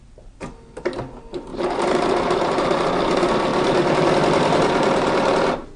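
Bernina sewing machine stitching a seam through fabric and foundation paper. After a couple of light clicks it runs steadily for about four seconds, then stops abruptly.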